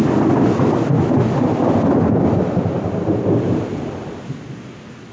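Thunder rumbling loudly just after a sudden clap, with a crackling roll for about three seconds, then dying away.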